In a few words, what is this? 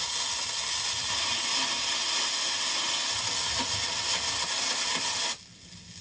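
broom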